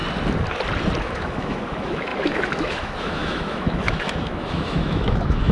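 Wind buffeting the microphone, gusting harder near the end, over splashing and dripping water as a wet gill net is hauled hand over hand out of the sea into a boat.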